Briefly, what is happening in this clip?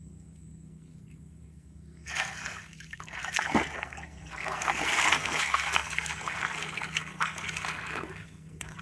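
Shallow water splashing and sloshing in several irregular bursts as a person wades knee-deep and works with her hands in a muddy pond.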